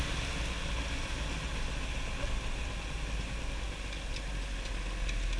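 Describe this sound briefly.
Motorcycle engines running on the move, the pitch rising and falling with throttle and gear changes, over a steady rumble of road and wind.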